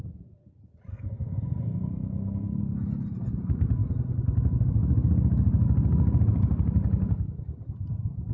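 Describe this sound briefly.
Royal Enfield Bullet 500's single-cylinder engine running with a rapid steady thump.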